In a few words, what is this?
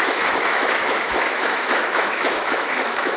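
audience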